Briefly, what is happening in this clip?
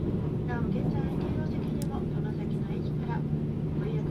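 Cabin noise of a JR East E657-series electric train running at speed: a steady low rumble of wheels and running gear on the rails that holds an even level throughout.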